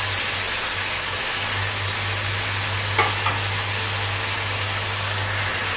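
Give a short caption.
Chopped onions sizzling as they fry in hot oil in a kadhai, stirred now and then with a steel spatula. The onions are at the early stage of releasing their water and turning translucent.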